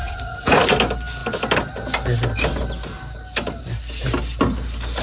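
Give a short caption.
Sharp, irregular knocks of a hammer tapping split bamboo slats onto a bamboo pole frame, with the hollow slats clattering against each other as they are laid; the strikes often come in quick runs of several.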